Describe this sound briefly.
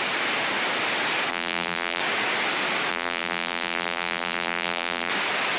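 Torrential rain and floodwater rushing down a street.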